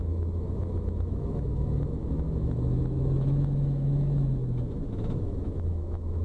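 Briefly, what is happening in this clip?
Scania K410 coach's rear-mounted six-cylinder diesel engine running as the bus drives, its pitch rising and falling with throttle.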